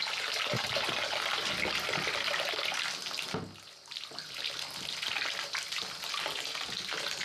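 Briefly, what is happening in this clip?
Water running steadily from a bathtub tap into the tub, with occasional knocks.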